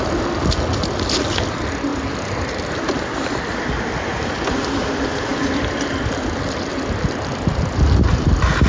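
Bicycle rolling along a wet tarmac road: steady tyre and road noise with low wind rumble on the handlebar-mounted microphone, and a few louder rumbling knocks near the end.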